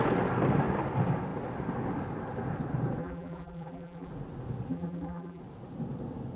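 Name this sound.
thunder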